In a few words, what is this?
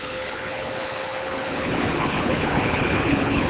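angle grinder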